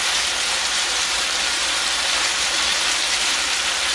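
Sliced beef sizzling steadily in a hot frying pan, a constant hiss of frying while it is stirred.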